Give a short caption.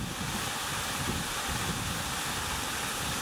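Steady, loud hiss of a hose nozzle blasting a mist spray, over low wind buffeting on the microphone.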